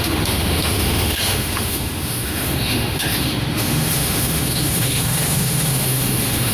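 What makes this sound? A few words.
engine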